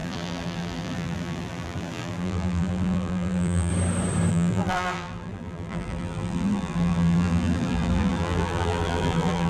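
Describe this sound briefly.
Heavy truck traffic.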